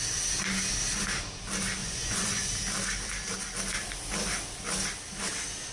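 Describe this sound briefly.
Kitchen knife chopping onion on a wooden cutting board.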